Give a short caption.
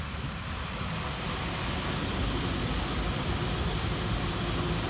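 VL11 electric locomotive and its train of tank cars passing close by.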